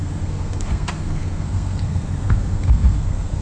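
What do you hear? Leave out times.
A few scattered keystrokes on a computer keyboard, single clicks spread through the stretch, over a steady low hum.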